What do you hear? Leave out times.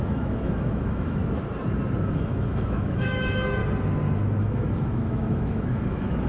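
Steady rumble of busy city street traffic.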